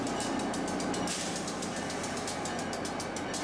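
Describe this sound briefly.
Shore Line East GP40-2H diesel locomotive running steadily as it pulls its coaches past along the platform.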